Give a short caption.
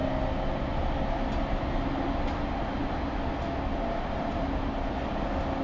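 JR East E231 series 800-subseries commuter train with Mitsubishi IGBT VVVF traction equipment running between stations, heard inside the car: a steady traction-motor and inverter whine over the rumble of the wheels on the rails.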